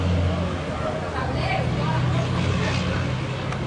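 A motor vehicle's engine running steadily close by, a low hum whose pitch shifts about a second in, with faint voices over it.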